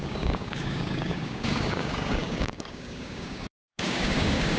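City street traffic: the noise of cars and motorcycles on the road. It cuts abruptly between shots, with a brief dropout to silence about three and a half seconds in.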